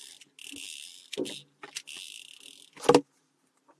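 Hot glue gun being run along a cardboard milk carton, heard as three short stretches of high hiss, followed by a loud knock about three seconds in as a cardboard strip is pressed onto the carton against the table.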